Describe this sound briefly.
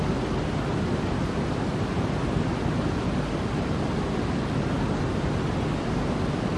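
Steady hiss with a low rumble, even and unchanging, with no speech: the background noise of the sermon recording.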